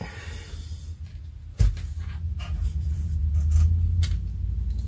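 Small clicks, taps and rubbing from model parts and wiring being handled, with one sharper click about two seconds in, over a low steady hum that grows louder after it.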